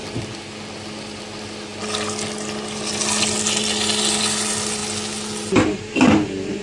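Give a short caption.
Potatoes sizzling in a hot steel pot.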